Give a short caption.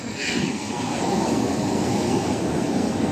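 Surf breaking and washing up the beach, mixed with wind on the microphone.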